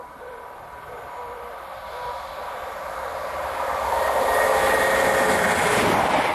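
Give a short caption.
Class 221 Super Voyager diesel-electric multiple unit approaching at speed and running through the station.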